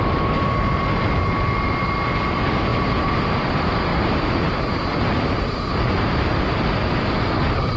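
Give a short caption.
EM-23 electric dirt bike's motor, run by a FarDriver sine-wave controller, whining under hard acceleration from a crawl to about 48 mph.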